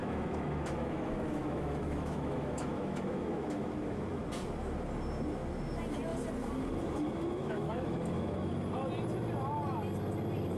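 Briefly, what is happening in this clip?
Interior sound of a 2015 Nova Bus LFS city bus under way: the diesel engine and drivetrain run steadily, the engine note shifting in pitch several times.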